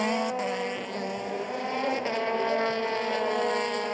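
Single-seater racing car engines running at high revs, a steady note with several tones that shifts slightly in pitch.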